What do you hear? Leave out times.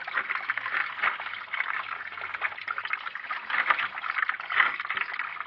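Old engine coolant pouring from an opened drain plug of a Mitsubishi Colt's cooling system and splashing onto the surface below.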